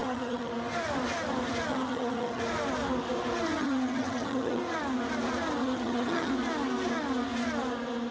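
A stream of IndyCars' 2.2-litre twin-turbo V6 engines at racing speed, passing close one after another, each engine note dropping in pitch as the car goes by.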